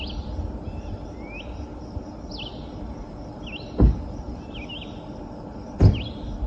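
A songbird repeating short, quick up-and-down phrases about once a second over a low outdoor rumble, with two sharp thumps about three and a half and five and a half seconds in.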